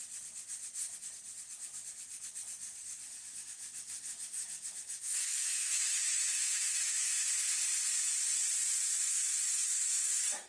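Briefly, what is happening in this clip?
Pressure cooker whistle.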